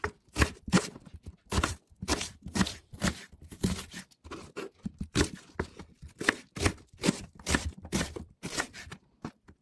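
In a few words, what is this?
knife, foil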